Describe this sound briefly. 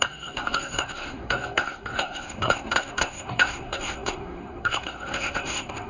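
Wire whisk stirring thick custard, its wires clinking and scraping against a stainless steel saucepan and later a glass bowl in quick, irregular strokes.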